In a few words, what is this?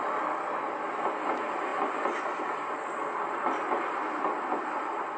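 passenger train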